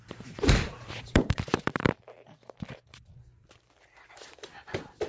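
Thumps, rustling and knocks from play-wrestling on a bed and the phone being jostled, with a short vocal grunt about half a second in. The knocks come in quick clusters, then again near the end.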